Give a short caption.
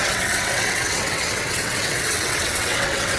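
Plaster-spraying machine running steadily, a mechanical noise with a strong hiss.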